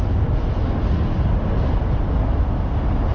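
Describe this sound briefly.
Car driving: a steady low rumble of road and engine noise.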